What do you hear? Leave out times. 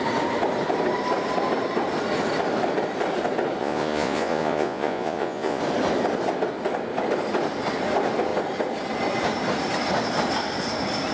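London Underground S stock and C stock trains running past at platform level: a loud rumble of wheels on rail, clattering over rail joints.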